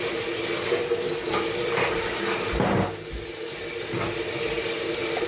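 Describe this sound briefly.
Steady kitchen noise.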